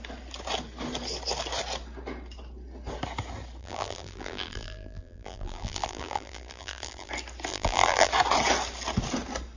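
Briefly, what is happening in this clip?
Paper and foil takeout packaging being handled and unwrapped, rustling and crinkling in irregular spells, with scattered knocks and clinks against a plate.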